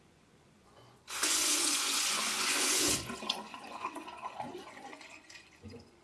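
Bathroom sink tap running onto a hand-held 3D-printed coin, rinsing off leftover PVA support. The water comes on suddenly about a second in and runs hard for about two seconds. It then gives way to smaller splashes and drips that die out about five and a half seconds in.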